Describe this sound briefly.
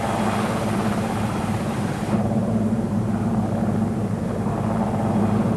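Helicopter hovering: a steady rotor and engine drone with a constant low hum. The sound changes abruptly a few times.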